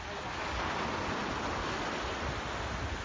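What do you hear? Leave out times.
Sea surf washing onto a sandy beach, with wind buffeting the microphone.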